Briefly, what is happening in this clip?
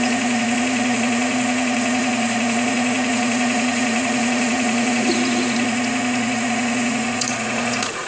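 Metal lathe running with a steady hum while a center drill in the tailstock is fed into the spinning steel workpiece to spot a hole.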